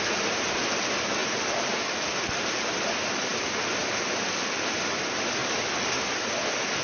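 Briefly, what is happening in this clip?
Steady rain falling on leaves, an even hiss with no letup.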